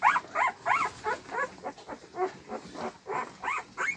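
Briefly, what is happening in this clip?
Newborn husky puppies squeaking and whimpering.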